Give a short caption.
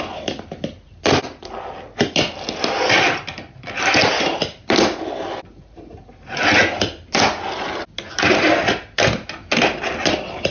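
Fingerboard ridden on a tabletop.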